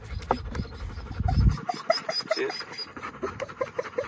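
A young dog panting quickly after a retrieve, with a low rumble during the first couple of seconds.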